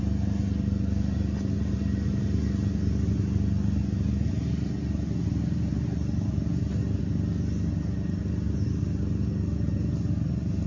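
A motor engine running steadily at idle, with a small drop in its hum about four and a half seconds in.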